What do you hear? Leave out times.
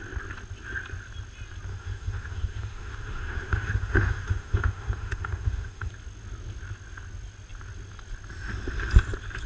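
Paddle strokes from a stand-up paddle on an inflatable SUP board: water sloshing and splashing with each stroke over a low rumble.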